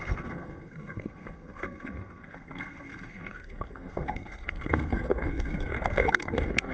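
Muffled underwater sound picked up by a submerged camera: water churning and bubbling around the capsized HUET training cabin as trainees move inside it, with a few knocks on the cage. It grows louder from about four and a half seconds in.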